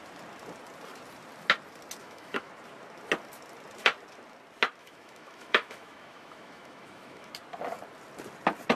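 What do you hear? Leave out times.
A kitchen knife cutting vegetables, knocking sharply against a board about a dozen times at irregular intervals, over a steady hiss.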